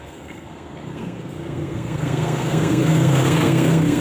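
A motor vehicle passing on the road. Its engine hum grows steadily louder for about three seconds and then begins to fade.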